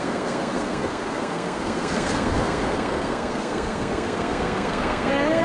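Steady, even outdoor wind-and-sea ambience with no distinct events. Just before the end a pitched tone glides up into a held note.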